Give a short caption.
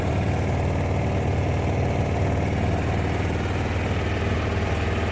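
Kawasaki Mule side-by-side utility vehicle's engine running steadily, a constant low drone heard from the seat as it drives along a dirt road.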